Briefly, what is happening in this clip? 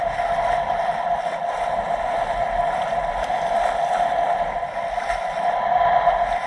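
Boat engine running at a steady, slightly wavering pitch, with water rushing past the hull.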